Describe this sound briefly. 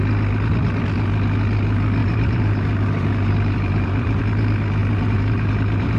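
A steady low mechanical hum that holds the same level throughout.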